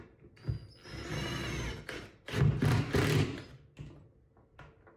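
Cordless drill-driver running in short runs as it drives pocket-hole screws into a glued drawer box. There is a steady whine at first, then a few loud sharp bursts about halfway through as the screws pull home.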